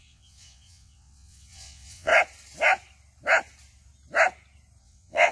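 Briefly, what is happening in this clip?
A dog barking at a turtle in play, in about twenty short, sharp single barks at an irregular pace. The barks come in quick runs.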